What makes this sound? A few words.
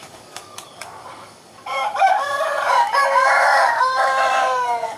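rooster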